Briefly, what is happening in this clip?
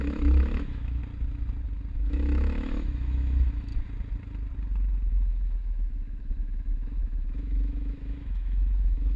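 A vehicle engine running with its pitch rising and falling, over a heavy low rumble and rattling.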